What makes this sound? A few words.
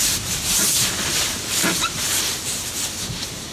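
rustling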